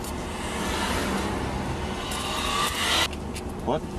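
Highway traffic going past the parked car, heard from inside it: a rushing noise that builds for about three seconds and then cuts off suddenly, followed by a short rising squeak just before the end.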